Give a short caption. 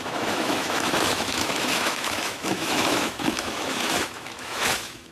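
Crumpled stuffing paper rustling and crinkling as it is pulled out of a handbag.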